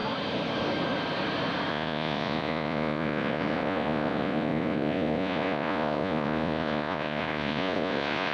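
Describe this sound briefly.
AV-8B Harrier's Rolls-Royce Pegasus turbofan at takeoff power: a loud, steady jet noise through a short rolling takeoff and climb-out.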